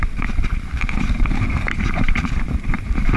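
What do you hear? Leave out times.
Mountain bike ridden fast over forest singletrack: a steady rumble of wind and trail on the camera microphone, with sharp rattles and knocks from the bike over bumps.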